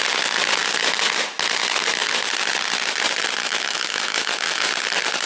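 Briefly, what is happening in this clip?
Miracle Fireworks Q-Tee fountain burning.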